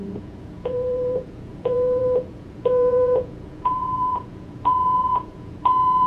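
Zoll ProPaq MD monitor's built-in speaker playing its audio self-test: after a brief low tone at the start, six steady half-second beeps about a second apart, three lower and then three about an octave higher, each set of three getting louder in steps as the test runs through its volume levels.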